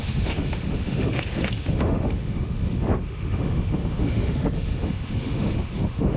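Mountain bike riding over a rough trail: wind buffeting the camera microphone over a steady rumble of tyres, with frequent short knocks and rattles from the bike.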